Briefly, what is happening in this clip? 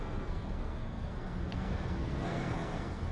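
City street traffic noise with a steady low rumble.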